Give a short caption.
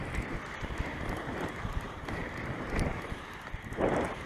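Wind buffeting the action-camera microphone over the rolling rumble of inline skate wheels on asphalt.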